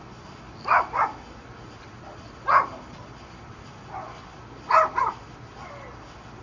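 A dog barking: short, sharp barks every second or two, some coming in quick pairs.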